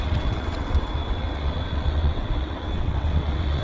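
Low, steady rumble of a distant approaching CSX freight train led by an ES44AH diesel locomotive, mixed with wind buffeting the microphone.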